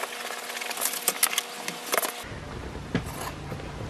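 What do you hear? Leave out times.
Irregular scratching and tapping of a marker tracing around an old seat cover onto a leather hide, with the leather rustling as it is shifted, over a faint steady hum.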